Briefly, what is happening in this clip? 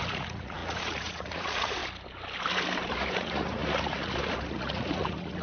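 Shallow water splashing and sloshing as a person wades through it with a wheeled cooler trolley, in irregular splashes, over a steady low hum.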